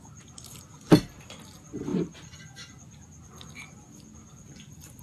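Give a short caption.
Close-up mouth sounds of someone eating fettuccine carbonara.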